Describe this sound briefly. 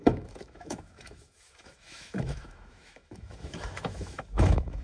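Several separate thunks of a pickup truck's camper hatches and doors being shut.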